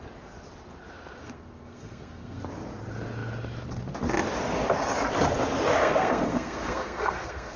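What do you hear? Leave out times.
Molded fibreboard headliner panel scraping and rubbing against the minivan's interior as it is slid in through the rear hatch.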